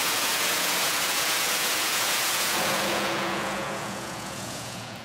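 A multi-engine modified pulling tractor's supercharged engines at full throttle under load, very loud. About three seconds in the throttle comes off and the engines wind down as the tractor stops at the end of its pull.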